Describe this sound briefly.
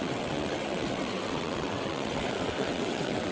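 A mountain brook running over boulders and small cascades: steady rushing water.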